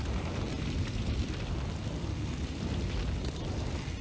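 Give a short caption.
Fire burning with a steady rushing noise and dense, continuous fine crackling.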